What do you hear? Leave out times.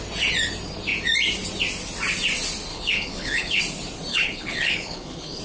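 Birds in an aviary chattering busily.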